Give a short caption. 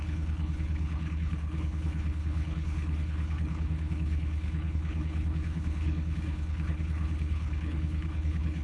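An engine running steadily at a constant speed, a loud even hum.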